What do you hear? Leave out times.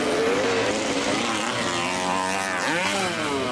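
Several vintage motocross motorcycles racing on the track, their engine notes overlapping and repeatedly rising and falling as the riders rev up, shift and back off.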